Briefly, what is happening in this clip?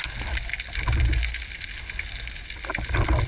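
Underwater sound picked up by a camera mounted on a speargun: a steady water hiss and low rumble, with scattered clicks and knocks.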